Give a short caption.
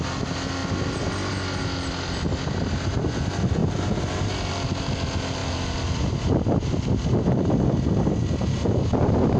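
Motorcycle engine running under way, its note rising and falling with the throttle, over wind noise on the microphone.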